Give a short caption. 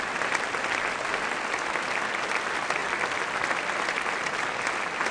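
A large audience in a concert hall applauding.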